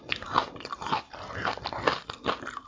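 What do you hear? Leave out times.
Close-miked biting and chewing of green-coloured freezer frost ice.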